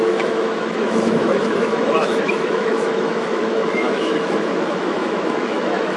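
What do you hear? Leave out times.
A steady mechanical hum at a constant pitch, with no knocks or sudden changes.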